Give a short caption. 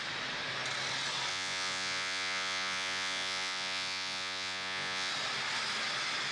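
Handheld electric angle grinder grinding steel, a loud, steady whine with grinding hiss that runs on without a break.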